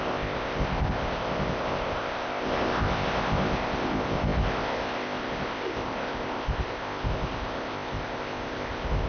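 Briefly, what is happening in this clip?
River water rushing past in a steady, loud rush of noise, with some low gusty rumble.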